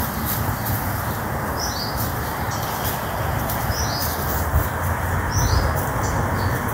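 A songbird giving short, high two-note chirps about every two seconds, four times, over a steady low background rumble.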